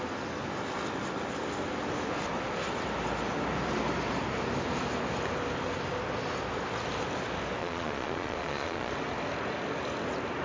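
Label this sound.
jet engine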